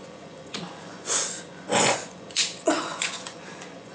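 Crab-leg shells being snapped and cracked open by hand: several sharp cracks from about two and a half seconds in, after two short slurps.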